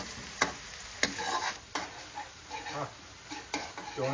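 Metal slotted spatula scraping and clacking around a wok while chopped chilies and aromatics fry and sizzle in oil. There are about five sharp knocks of the spatula on the pan, roughly half a second to a second apart.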